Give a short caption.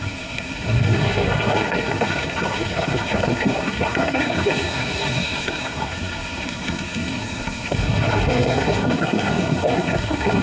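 Scuba diver's regulator exhaling underwater.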